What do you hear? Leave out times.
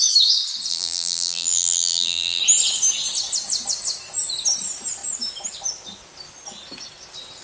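Birds chirping and whistling.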